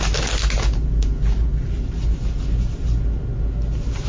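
Plastic wrapper of a 2017 Topps Archives baseball card pack crinkling and tearing as it is opened by hand, loudest in the first second, followed by faint handling of the cards.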